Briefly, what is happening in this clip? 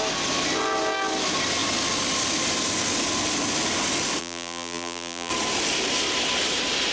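Norfolk Southern C44-9W diesel locomotives blowing their multi-tone horn for a grade crossing while passing slowly.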